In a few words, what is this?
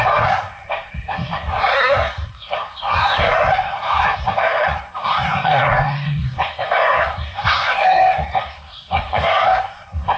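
animal calls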